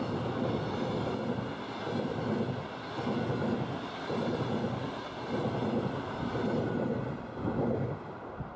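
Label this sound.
train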